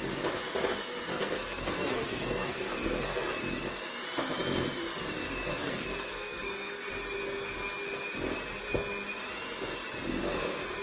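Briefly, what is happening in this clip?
Electric hand mixer running steadily as it beats a baking mixture, with a whine that wavers slightly in pitch. It switches on abruptly, and there are a few short knocks along the way.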